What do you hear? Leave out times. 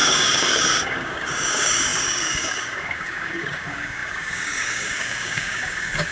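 Scuba breathing heard underwater.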